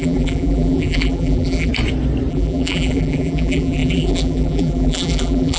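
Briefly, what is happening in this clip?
Paper parts of a handmade paper model engine being handled and fitted together by hand: short scattered scratches and clicks, over a steady low hum.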